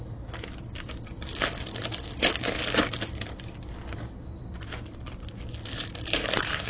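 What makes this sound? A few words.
card pack wrapper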